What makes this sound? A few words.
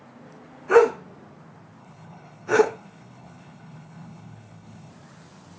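dog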